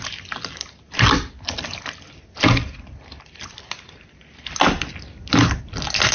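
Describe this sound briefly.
Slime being pressed and squeezed by hand, giving sharp crackling pops and clicks as air pockets burst.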